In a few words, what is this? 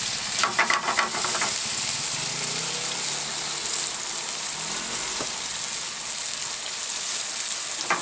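frying food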